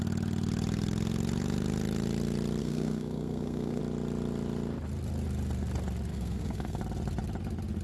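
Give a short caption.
A 1995 Kawasaki Vulcan 750's V-twin engine running under way.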